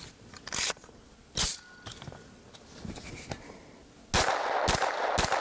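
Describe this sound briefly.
Lone Wolf G9 9mm carbine firing 115-grain rounds.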